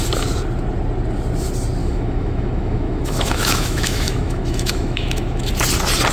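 Pages of a small paper user manual being flipped and handled: crisp page flicks and soft paper rustles, bunched from about three seconds in, over a low steady hum.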